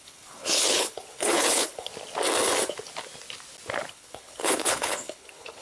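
Slurping black-bean-sauce instant noodles: three loud slurps in quick succession, then a fourth about two seconds later, with chewing sounds in between.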